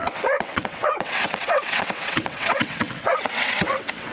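Consumer aerial fireworks going off in rapid succession in a finale, with many sharp bangs and crackles. Short yelping cries repeat over them about every half second.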